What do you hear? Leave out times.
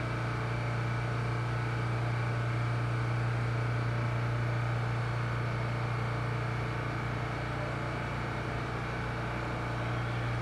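New York City subway train standing at the platform, its onboard equipment giving a loud, steady low hum with several steady tones above it, swelling slightly now and then.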